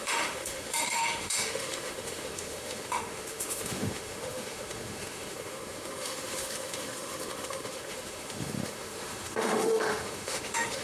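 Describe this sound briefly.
Large steel spoon stirring jackfruit curry in an open pressure cooker, knocking and scraping against the pot in clusters of sharp clinks over a steady sizzle of the masala cooking.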